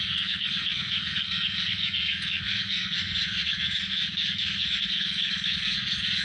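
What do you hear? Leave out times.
A chorus of many frogs calling together, a dense fluttering mass of calls.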